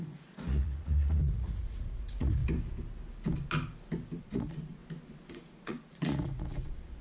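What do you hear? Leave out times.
Pliers pulling old staples out of a wooden canoe seat frame: a run of sharp clicks and snaps, with heavier thumps as the wooden frame knocks on the tabletop.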